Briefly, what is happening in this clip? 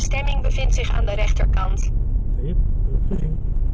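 Car driving slowly, heard from a dashcam inside the car as a loud, steady low rumble.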